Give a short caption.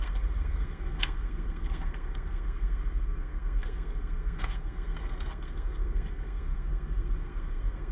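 Scattered light clicks and taps of small objects being handled, with a few sharper knocks, over a steady low rumble.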